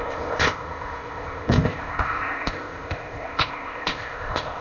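Irregular sharp taps and knocks, about half a dozen, the loudest a dull knock a little under two seconds in.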